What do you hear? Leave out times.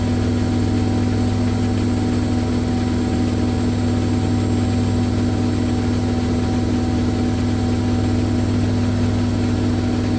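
Hoover Nextra top-loading washing machine on a high-speed spin, the drum and motor running with a steady, even hum.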